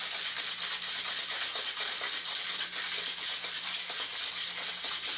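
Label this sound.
cocktail shaker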